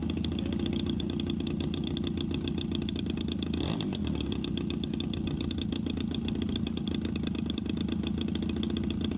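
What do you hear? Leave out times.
GP-76 two-stroke gas engine of a large radio-controlled RV-8 model plane running steadily at low throttle on the ground.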